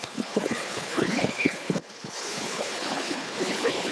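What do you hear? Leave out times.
Rushing, churning water of a water-park wild-river ride, with repeated splashing and the voices of the bathers in it.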